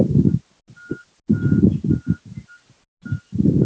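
Wind buffeting the microphone in irregular low rumbling gusts, with a faint high beeping tone repeating unevenly in the background.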